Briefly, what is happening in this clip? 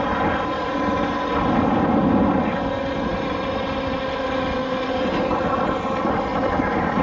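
Talaria Sting electric dirt bike under way: a steady whine from its electric motor and drivetrain, drifting slightly in pitch with speed, over fluttering wind rush on the microphone.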